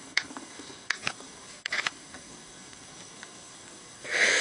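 Small sharp clicks and taps from handling a hot glue gun as a bead of glue is squeezed out onto plastic-wrapped paper, about half a dozen in the first two seconds. Near the end comes a short hiss-like rustle lasting about half a second.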